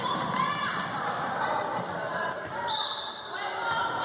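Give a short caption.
A basketball dribbled on a hardwood gym court, with players' and spectators' shouts echoing in a large gymnasium.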